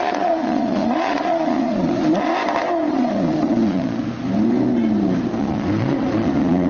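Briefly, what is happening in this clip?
Sports car engine idling.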